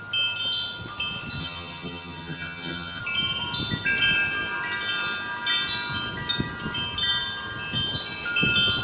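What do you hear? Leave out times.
Wind chimes tinkling, a steady scatter of overlapping ringing notes, with the lower notes holding longer.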